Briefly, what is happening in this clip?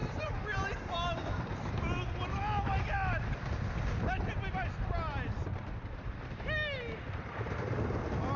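Timberhawk wooden roller coaster train running over its wooden track with a steady low rumble, while riders whoop and scream again and again in short rising and falling cries.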